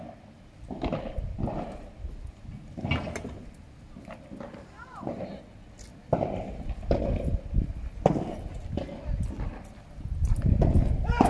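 Padel rally: the ball is struck with paddles and bounces off the court and glass walls in sharp knocks roughly a second apart, with players' voices. A louder burst of voices and movement comes near the end.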